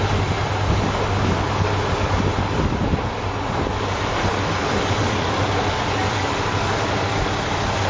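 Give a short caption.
JR Kyushu diesel railcars idling at a station platform.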